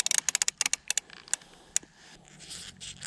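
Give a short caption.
Rustling, scraping and crackling noises.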